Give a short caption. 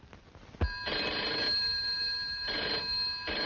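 Telephone bell ringing in three short bursts over a steady high ringing tone.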